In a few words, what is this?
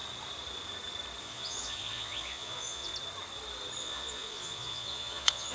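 rooster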